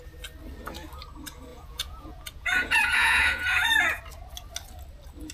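Rooster crowing once, a loud call of about a second and a half starting about two and a half seconds in.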